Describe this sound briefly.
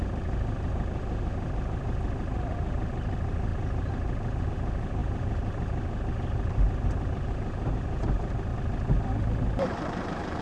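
A vehicle engine idling steadily, a low even rumble.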